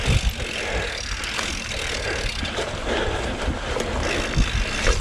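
Mountain bike rolling down a dirt singletrack descent: steady tyre noise with irregular knocks and rattles as the bike goes over bumps.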